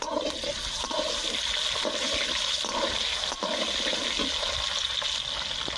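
Potato chunks sizzling in hot oil in a metal karahi, a steady hiss, with about five sharp clicks of a wooden spatula against the pan as they are stirred. The sizzle cuts off suddenly near the end.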